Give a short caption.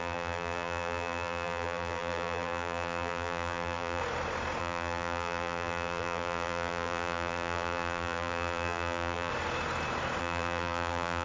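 Volvo heavy-haulage tractor unit's diesel engine running steadily while it pulls a loaded low-loader trailer.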